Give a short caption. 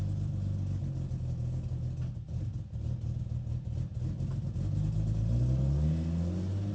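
Nissan 350Z's VQ35HR 3.5-litre V6 running at a fast idle just after starting.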